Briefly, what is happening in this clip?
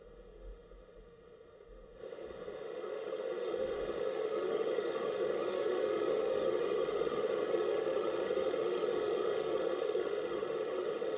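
Huina K3362 RC dump truck's sound module playing a simulated truck engine idling steadily through its small loudspeaker.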